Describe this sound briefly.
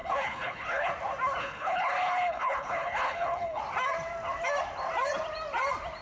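Pack of beagles baying while running a rabbit's scent trail, many short barks and a few drawn-out howls overlapping.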